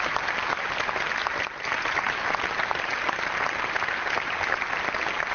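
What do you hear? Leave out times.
Sustained applause from the deputies in a parliamentary chamber, many hands clapping at once; it comes up to full strength straight away and holds steady.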